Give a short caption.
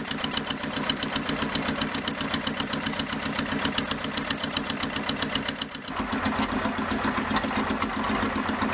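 Vintage stationary engines running one after another, each with a fast, even beat. First a Lister 14 hp engine driving a DC generator.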